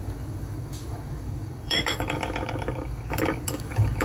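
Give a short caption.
Kitchen utensils and dishes clinking and knocking around an open rice cooker.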